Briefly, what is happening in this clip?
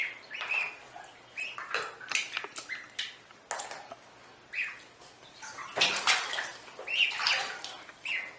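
Ducklings peeping in short, high chirps, scattered and repeated, with occasional water sloshing in a bathtub. Before that.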